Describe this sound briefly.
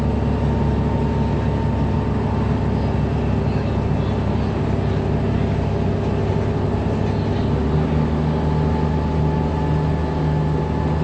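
Cummins ISM diesel engine and Allison six-speed automatic transmission of a 2007 New Flyer D60LFR articulated bus running under way, heard from inside the bus as a steady low drone.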